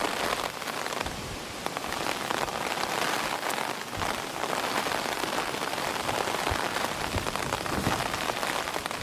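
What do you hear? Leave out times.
Steady rain pattering down in a typhoon.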